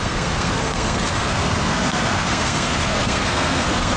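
Steady rushing of a flooded, rain-swollen creek: an even, unbroken water noise.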